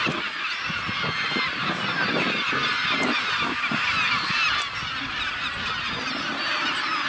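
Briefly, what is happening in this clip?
Magellanic penguin colony calling: a dense, overlapping chorus of many penguin calls, over a low, uneven rumble.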